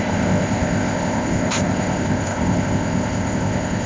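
Steady fan-like mechanical hum, with a single short click about one and a half seconds in.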